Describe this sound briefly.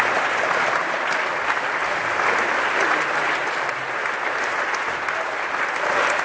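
Audience applauding: steady, dense clapping from a large crowd of hands.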